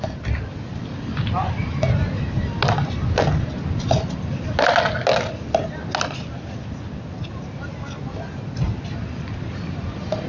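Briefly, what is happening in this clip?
Frontón rally: sharp knocks of a small ball struck by rackets and slapping off the concrete wall and court. The knocks come in runs of several cracks.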